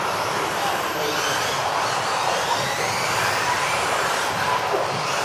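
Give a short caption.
Several electric 1:10 off-road RC cars racing together, their brushless motors whining up and down in pitch as they accelerate and brake, over a steady noise of tyres on the track surface.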